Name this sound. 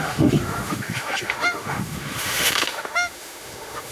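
goose call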